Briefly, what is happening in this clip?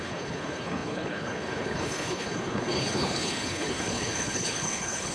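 Freight train of tank cars rolling past at close range.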